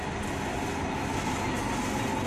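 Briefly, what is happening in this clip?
Gillig Phantom transit bus under way, heard from inside the cabin: a steady drone of engine and road rumble, starting abruptly a moment in.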